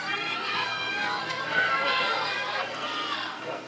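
Several people shouting and calling out at once, their high voices overlapping into a steady stream of calls, loudest about two seconds in.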